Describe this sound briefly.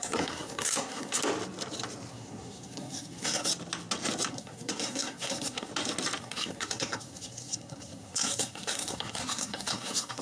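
Hand ratchet wrench clicking in quick bursts, with metal clinks, as the upper mounting bolts of a radiator fan shroud are loosened and removed.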